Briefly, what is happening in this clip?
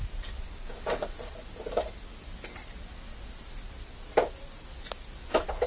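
A dozen or so faint, irregular clicks and taps.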